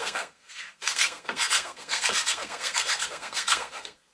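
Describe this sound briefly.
Fine-toothed hacksaw cutting through a bamboo cane.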